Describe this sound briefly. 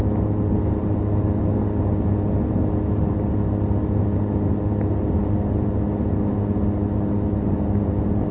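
Benelli 502C's 500 cc parallel-twin engine running through its stock exhaust, cruising at a steady, even speed.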